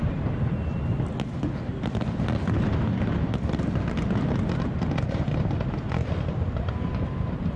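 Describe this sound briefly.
Fireworks display: a continuous barrage of shells bursting, many sharp bangs overlapping with a deep rumble.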